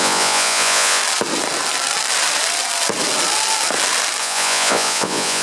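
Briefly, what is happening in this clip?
Fireworks set piece and spark fountains burning: a continuous crackling hiss of sparks, broken by frequent sharp, irregular bangs.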